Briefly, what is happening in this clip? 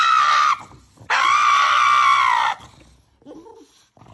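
Pug screaming at having its nails clipped.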